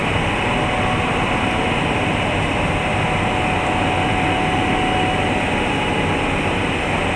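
Steady hum and hiss of a large factory hall's machinery or ventilation, with a faint steady tone running through it.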